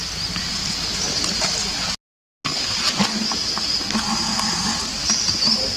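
Forest ambience with a steady, high-pitched insect buzz and a few faint chirps, plus scattered sharp little clicks, more of them near the end, as a young macaque picks at and eats seeds. The sound cuts out completely for about half a second, roughly a third of the way in.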